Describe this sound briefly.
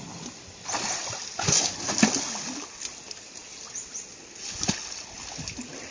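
Asian elephant wallowing in a muddy pool, splashing and sloshing the water with its trunk and body in irregular bursts.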